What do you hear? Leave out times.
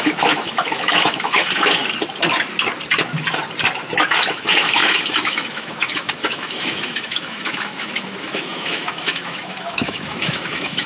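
Domestic pig eating zucchini pieces and wet feed from a trough: irregular chewing and slurping, heard as a stream of wet clicks and smacks.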